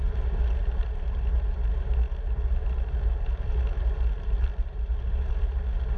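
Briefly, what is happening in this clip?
Steady wind buffeting a handlebar-mounted camera's microphone on a moving bicycle, a heavy low rumble with an even rush of air and road noise over it.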